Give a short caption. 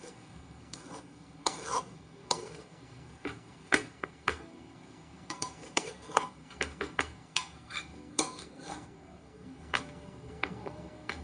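Steel spoon clinking and scraping against a pressure cooker pot and a plate as cooked rice is served out.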